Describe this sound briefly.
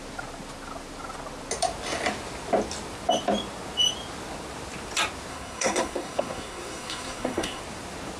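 A few light clicks and taps.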